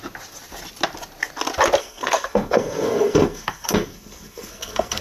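Plastic motor housing of a Vax 6131 wet and dry vacuum being pulled apart by hand: scattered clicks and creaks, scraping and rubbing of the two halves, and one sharp knock about four seconds in.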